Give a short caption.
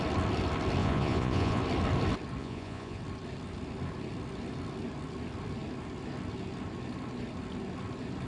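Wind rushing over the microphone with road noise while riding a bicycle.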